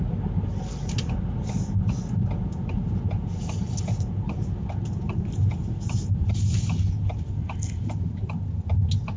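Low, steady rumble of a car driving, heard from inside the cabin, with many small irregular clicks and ticks scattered over it.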